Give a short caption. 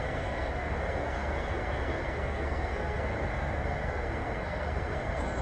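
Steady low outdoor rumble with a few sharp taps and clicks on a wire-grid platform bird feeder, where a mourning dove is feeding on the seed.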